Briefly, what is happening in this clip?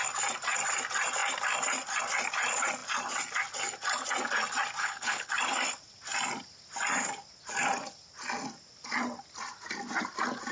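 A cow being milked by hand into a plastic bucket.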